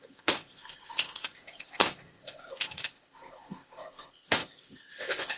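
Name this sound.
air pump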